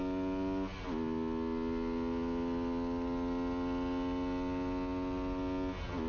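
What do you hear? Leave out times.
125cc motorcycle engine, fitted with a modified intake and exhaust and with its ignition advanced to 42 degrees, accelerating through the gears.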